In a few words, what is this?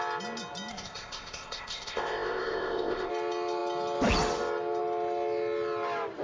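train horn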